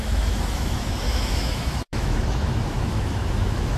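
Outdoor street noise: a steady rush with a low rumble, broken by a brief silent gap about halfway through.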